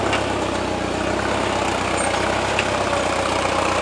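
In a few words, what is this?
tractor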